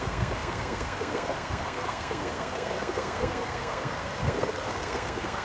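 Steady rushing outdoor background noise, like running water, with faint low wavering calls or voices through the middle.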